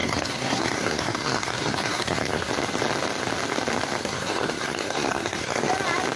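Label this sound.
rain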